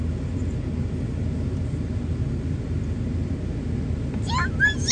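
Steady low rumble of car road and engine noise heard inside a moving car's cabin, with a high voice calling out briefly near the end.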